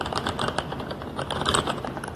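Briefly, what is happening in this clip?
Fast, continuous typing on a custom mechanical keyboard with an acrylic case and vintage Cherry MX Black linear switches on 55 g springs.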